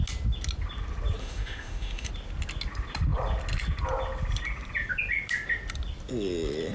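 Leaf shutter in the AKArette's Schneider-Kreuznach Radionar 50mm lens clicking as the release is pressed several times, a few sharp clicks, set at 500. The shutter fires only some of the time: it is unreliable and, as the owner thinks, needs tuning.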